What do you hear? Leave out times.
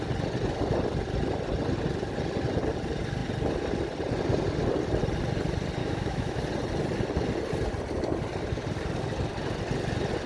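Small motorcycle engine running steadily while riding along a gravel road, with road and tyre noise.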